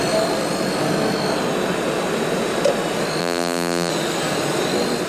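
A 1:8 scale RC Caterpillar M322C wheeled excavator's hydraulic pump whining while it digs, the high whine rising a little in pitch twice as it works, over the steady noise of a busy exhibition hall. The sound cuts off suddenly near the end.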